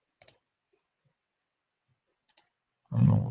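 Two short, faint clicks at a computer, each a quick double click, a couple of seconds apart, with near silence between them.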